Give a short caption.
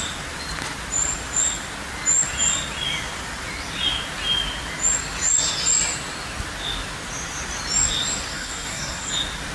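Small woodland birds chirping.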